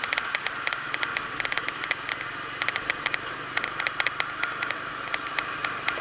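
Vehicle engines running in slow convoy traffic: a steady low engine hum with repeated bursts of rapid clicking.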